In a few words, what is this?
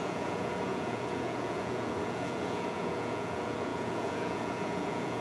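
lathe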